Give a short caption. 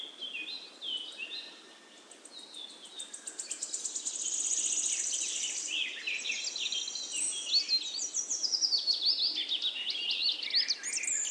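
Birds singing: long runs of quick, high chirps and trills, with a couple of short lulls.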